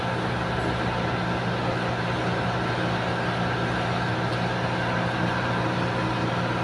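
Steady low machine hum made of several fixed tones, with a faint hiss, holding an even level throughout.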